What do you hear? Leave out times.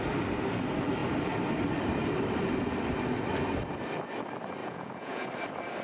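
A train of passenger coaches rolling past close by: a steady rumble of wheels on rail.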